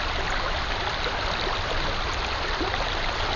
Stream sound
Binaural recordings
Sony PCM D100+ Soundman OKM II